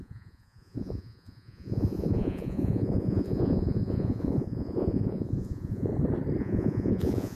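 Wind buffeting the microphone, a rough, uneven rumble that starts about one and a half seconds in and drops out just before the end.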